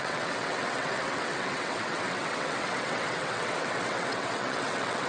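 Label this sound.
noise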